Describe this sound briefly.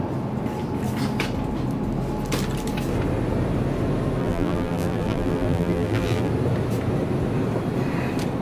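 Steady hum and rumble of supermarket background noise, with a scattering of short knocks and clicks from goods being handled at a refrigerated case.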